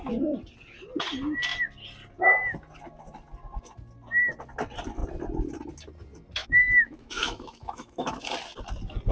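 Pigeons in a loft: cooing, four short high squeaks scattered through, and wings flapping in the last couple of seconds.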